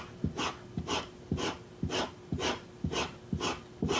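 Skew chisel being stropped on a leather strop charged with compound: a steady run of short rubbing strokes, about two a second, each starting with a light tap.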